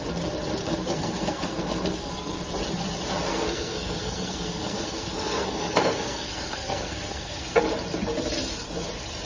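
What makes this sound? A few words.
running water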